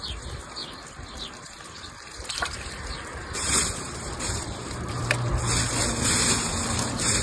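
Handling noise of leafy herbs being spread by hand in a metal basin, then a plastic bag rustling from about halfway as a hand reaches into it for more herbs.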